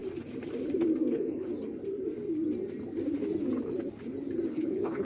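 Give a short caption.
Many domestic pigeons cooing at once, their overlapping calls forming a continuous low chorus, with a thin high-pitched chirping running above it.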